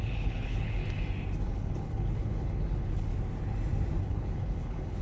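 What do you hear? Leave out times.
Steady low rumble of a car driving on a rough, worn road, heard from inside the cabin: engine and tyre noise with no change in speed.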